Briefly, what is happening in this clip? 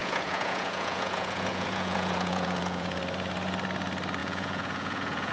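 Kubota RT140 walking tractor's single-cylinder diesel running steadily while it pulls a loaded trailer.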